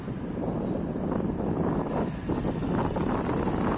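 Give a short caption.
Wind buffeting the microphone while moving: a steady low rumble with no clear pitch, growing a little louder.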